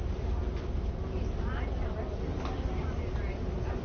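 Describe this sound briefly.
Steady low rumble and hum of an Amtrak passenger train running, heard from inside the coach, with indistinct chatter of other passengers over it.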